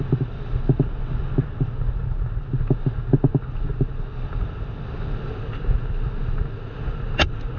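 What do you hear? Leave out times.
Bike ride over a rough trail.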